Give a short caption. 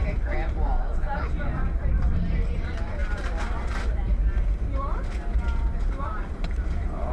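Steady low rumble of a moving passenger vehicle, heard from inside the cabin, with voices talking over it.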